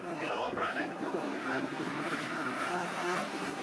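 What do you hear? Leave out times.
BMW cup race car engines revving as two cars race around the circuit.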